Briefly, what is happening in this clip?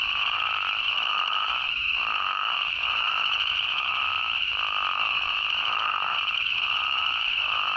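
Chorus of spadefoot toads.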